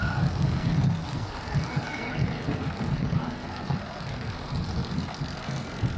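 Steady low rumble of running machinery, with a few faint short high squeaks.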